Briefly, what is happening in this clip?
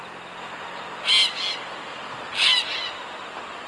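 Common kingfisher giving short, shrill, high-pitched calls.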